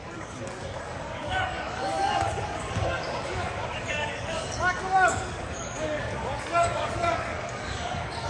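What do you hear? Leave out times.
Crowd chatter echoing in a school gymnasium, with basketballs bouncing on the hardwood floor.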